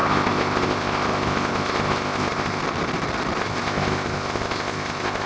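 Steady wind rush and road noise from a 2016 Harley-Davidson Low Rider S cruising at road speed, with the wind buffeting the bike-mounted camera's microphone.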